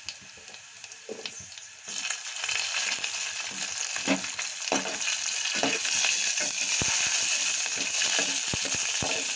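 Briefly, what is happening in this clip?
Tempering spices sizzling in hot oil in a metal pot.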